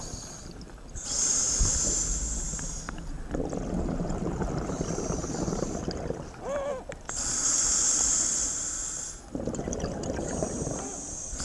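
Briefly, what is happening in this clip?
Scuba diver breathing through an open-circuit regulator underwater, close to the microphone: hissing inhalations alternate with rumbling bubble exhalations, about four breaths in all.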